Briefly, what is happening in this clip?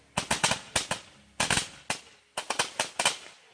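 A Big Fireworks Neon Tracer 196-shot super candle firing.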